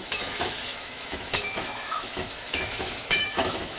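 Metal spatula stirring spice paste and potato pieces frying in oil in an aluminium kadai: a steady sizzle broken by several sharp clangs as the spatula strikes the pan, each ringing briefly.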